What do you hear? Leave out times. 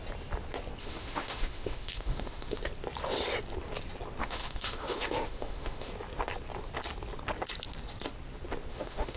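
A person eating close to the microphone: chewing and biting, with irregular sharp crunchy clicks throughout and a few louder bites.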